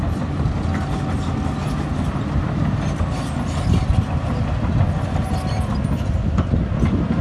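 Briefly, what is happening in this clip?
Heavy diesel earthmoving machine working: a steady low engine drone with continual metallic clanking and rattling over it.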